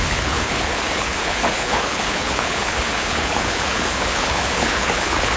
Rain Fading storm in a Yard
Heavy storm with thunderclaps that fades. This is the stereo version of a DMS recording
weather, Yard, thunderstorm, rain, lightning, storm, thunder, field-recording, Fading